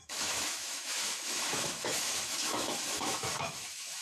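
Clear plastic packaging crinkling and rustling as it is handled and pulled open, with a few sharper crackles along the way.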